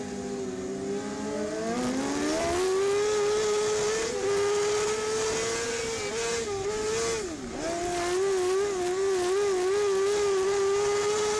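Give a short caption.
Onboard sound of a winged 600cc micro sprint car's motorcycle engine.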